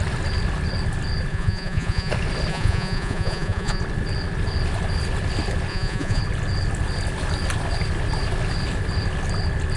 Lake shore, Kariba Lake, Sinazongwe, Zambia - last night before full-moon break...
last night of fishing before the moon change is always pretty busy...